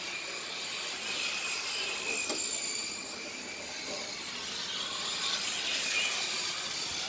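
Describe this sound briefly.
Radio-controlled racing trucks running laps, their motors whining at high pitch and shifting as they accelerate and brake.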